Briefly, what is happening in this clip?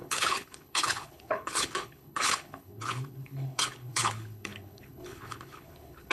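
A spoon clinking and scraping against an aluminium bowl in quick, irregular strokes while it mixes marinated beef chunks with tomato pieces.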